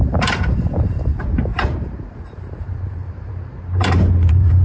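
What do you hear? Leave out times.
A cast-iron brake drum being handled and slid over a front wheel hub: scattered metal knocks, clunks and scrapes.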